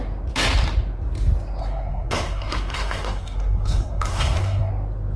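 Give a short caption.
Small plastic toy pieces and a plastic toy case clicking and clattering as they are handled and set down on a table.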